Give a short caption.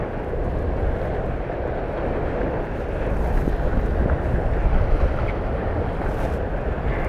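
Wind buffeting the microphone and water rushing past the hulls of a Tornado racing catamaran under sail, with a few faint ticks from the boat's fittings.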